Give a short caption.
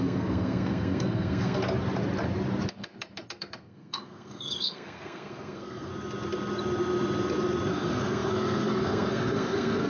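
A machine running steadily with a low hum.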